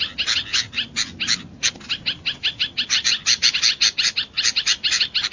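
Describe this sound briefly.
Sooty-headed bulbuls chirping rapidly and continuously.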